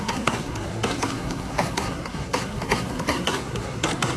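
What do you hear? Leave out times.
Heavily processed, layered soundtrack of an effects edit: a continuous clatter of rapid, irregular clicks over a steady low rumble, like a ratcheting mechanism.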